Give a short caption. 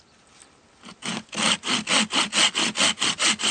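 Hand saw cutting a dry dead branch in three bouts of quick, even back-and-forth strokes.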